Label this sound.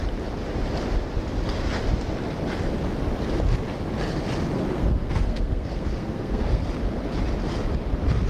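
footsteps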